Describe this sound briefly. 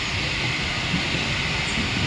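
Steam locomotive hissing steadily, with escaping steam.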